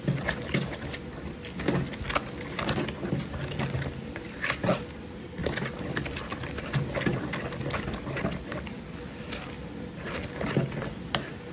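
Wooden spoon stirring a thick, wet grated-cassava batter in a plastic bowl: irregular scrapes and soft knocks of the spoon against the bowl.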